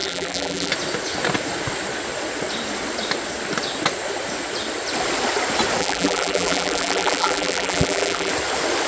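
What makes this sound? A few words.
running water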